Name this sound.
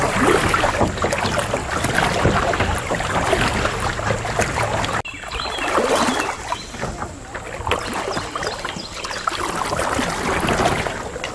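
kayak paddle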